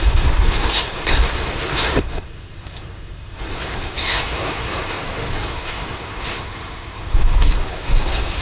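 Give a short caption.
A metal wok spatula scrapes and tosses cabbage around a wok while it sizzles over the heat. The cabbage is cooking down in a little added water. A few dull knocks of the spatula against the pan come through.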